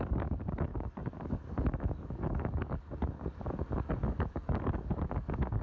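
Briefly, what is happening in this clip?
Low, steady rumble of a car driving, heard from inside.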